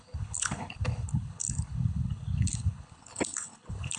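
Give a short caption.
Close-up chewing of a mouthful of rice and okra curry, with wet mouth smacks and clicks. It comes in bouts broken by brief pauses.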